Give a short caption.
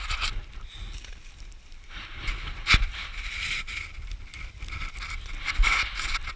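Ice axe and crampons crunching and scraping into steep, firm snow during a climb.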